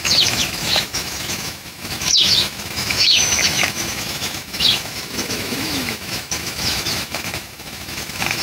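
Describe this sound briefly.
Cats crunching dry kibble: faint, crisp crunches scattered irregularly.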